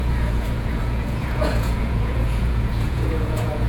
in the Station hall, Sony PCM d50+ Soundman OKM II
Zhongli City, Taoyuan County, Taiwan, 16 September